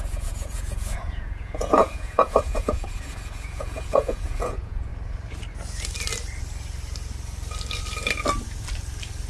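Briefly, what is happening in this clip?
A metal cooking pot scoured by hand with oak-wood ash to clean off soot blackening: steady rubbing with small clinks and knocks as the pot is turned.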